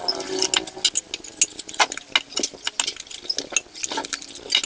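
Light, irregular clicks and taps of wooden boards and a small hand tool being handled on a wooden workbench, with one sharper knock near the end.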